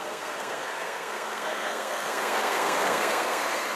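Rushing noise of wind and choppy water, swelling to its loudest about two and a half seconds in and then easing off.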